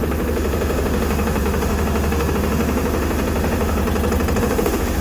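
Massey Ferguson 5118's single-cylinder 825 cc diesel engine running steadily with a fast, even firing pulse while the mini tractor drives in second gear.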